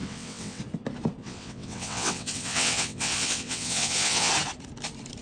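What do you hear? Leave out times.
Unboxing sounds: a box cutter slicing the tape on a cardboard box, and cardboard and paper packing being torn and rustled. Between them come sharp taps and knocks as items are handled and set down on a wooden table.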